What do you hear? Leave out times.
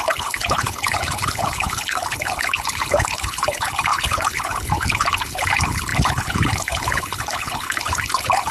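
Shallow stream running over rocks and stones, a steady close-up splashing and trickling, with a low rumble that comes and goes.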